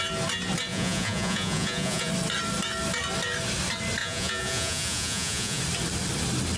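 Metal spatula chopping and tapping on a large flat iron griddle: sharp, ringing metal clacks about three a second over the sizzle of frying egg and vegetables. The tapping stops about four and a half seconds in, leaving the sizzle, with one more clack near the end.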